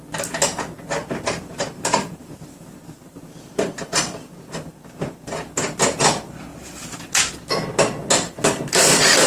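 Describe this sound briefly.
Irregular metallic clicks, taps and rattles of steel mounting brackets and bolts being handled and fitted against a sheet-metal RF shield enclosure.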